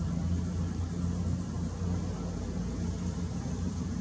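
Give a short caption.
Hitachi ZW310 wheel loader's diesel engine running steadily under load as it climbs a sand pile with a raised bucket of sand.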